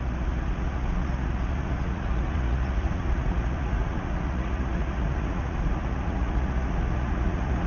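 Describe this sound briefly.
Tractor's diesel engine running steadily as it drives through floodwater toward the microphone, slowly growing louder.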